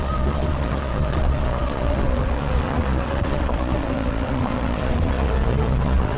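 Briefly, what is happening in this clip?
Moving road vehicle: a steady low rumble with a faint engine hum that drifts slightly in pitch, and a few sharp knocks and rattles.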